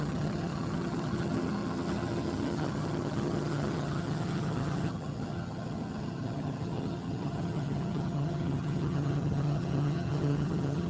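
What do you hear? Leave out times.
Mahindra tractor diesel engine running steadily while puddling with cage wheels.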